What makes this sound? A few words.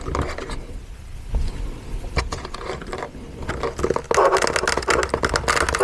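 latch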